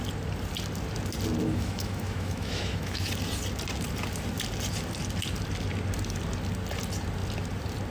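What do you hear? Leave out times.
Close-up eating sounds of braised pig's trotter being bitten and chewed: scattered wet smacks and clicks, over a steady low hum.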